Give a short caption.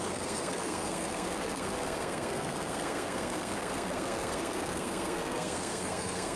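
Helicopter running steadily: dense rotor and engine noise with a thin, high turbine whine over it.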